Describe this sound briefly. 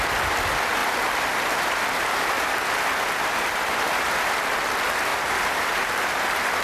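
A large audience applauding steadily, the clapping holding at an even level without a break.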